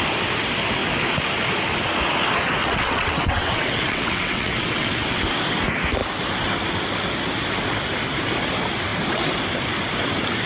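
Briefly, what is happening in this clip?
Hot tub jets and air bubbles churning the water in a steady rush.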